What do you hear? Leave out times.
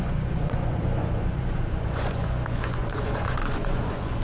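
Car engine running with a steady low hum, heard from inside the vehicle, with a few sharp clicks over it.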